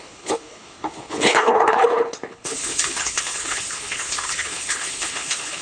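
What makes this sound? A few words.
spray can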